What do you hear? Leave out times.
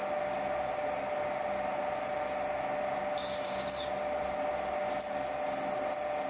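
Colchester lathe running while a 25.4 mm (1-inch) blacksmith drill in the tailstock chuck drills into the spinning metal bar, making a steady machine whine.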